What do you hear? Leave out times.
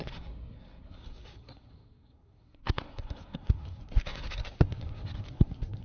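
Drawing on a long hanging sheet of plastic paper, picked up by contact microphones and amplified: dense crackling and sharp knocks over a low rumble.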